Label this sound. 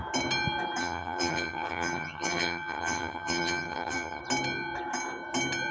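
crossing bell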